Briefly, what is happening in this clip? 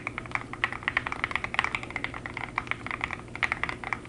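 Fast continuous typing on a Louise Alice-layout mechanical keyboard with a forged carbon-fibre plate, NovelKeys Silk linear switches and SA-profile keycaps.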